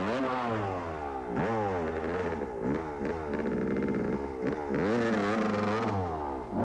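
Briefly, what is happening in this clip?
Yamaha off-road racing motorcycle engine revving up and falling back again and again as it is ridden hard through a river crossing and up a rough bank, with water splashing.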